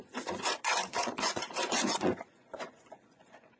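Half-inch drive ratchet clicking rapidly in short runs as its handle is swung back and forth, backing out a loosened 17 mm engine-mount bolt. It stops about two and a half seconds in, followed by a few faint clicks as the bolt is turned out by hand.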